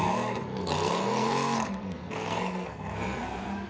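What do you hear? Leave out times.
Pickup truck engines revving up and falling back over and over as the trucks spin donuts, with the rush and squeal of spinning tyres on asphalt.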